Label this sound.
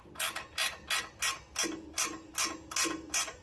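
ratchet wrench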